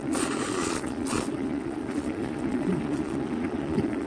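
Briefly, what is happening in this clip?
Ramen noodles being slurped off chopsticks in a few loud sucks.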